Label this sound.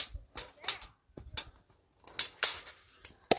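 knocks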